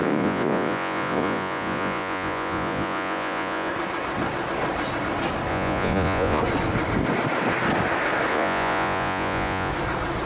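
Narrowboat's diesel engine idling steadily, with a few sharper knocks between about six and nine seconds in.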